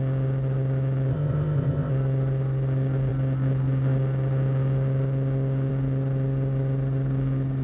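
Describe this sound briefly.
Cessna 210 Centurion's Continental flat-six engine and propeller droning steadily in the cabin during the climb.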